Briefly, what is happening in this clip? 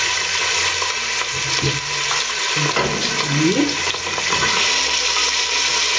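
Chicken pieces frying in hot oil in a pot, a loud, steady sizzle as they brown and sear.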